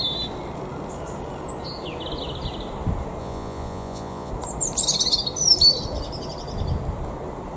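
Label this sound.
train and birds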